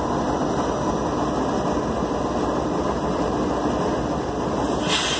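Diesel-electric freight locomotives idling while the train stands stopped: a steady engine rumble with a faint hum. A brief hiss comes in near the end.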